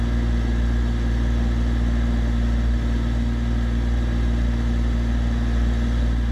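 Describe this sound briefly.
Cessna TU206D's turbocharged six-cylinder piston engine and propeller running steadily in cruise flight, a constant loud drone with an unchanging low hum.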